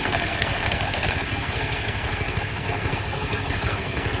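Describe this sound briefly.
Engine-driven table saw running steadily.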